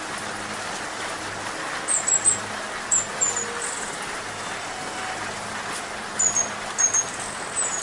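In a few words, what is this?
hummingbird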